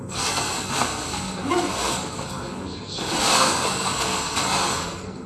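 Crinkly plastic packing rustling as a cat moves around in it, heard through a tablet's speaker, in two long stretches with a short pause between.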